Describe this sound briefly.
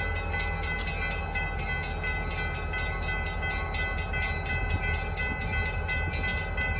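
Norfolk Southern diesel-electric freight locomotive's engine running with a steady, rhythmic drone as the train starts to creep forward.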